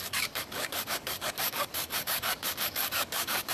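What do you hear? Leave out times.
Small hand saw sawing in quick back-and-forth strokes.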